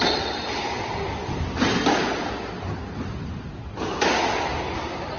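Squash rally: the ball struck by rackets and hitting the court walls in sharp thwacks about every second or two, ringing briefly in the enclosed court.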